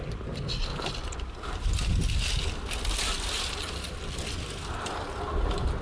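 Dry leaves and twigs rustling and crackling in uneven bursts as branches are pushed aside and handled to reach a wild bee nest, with low wind rumble on the microphone.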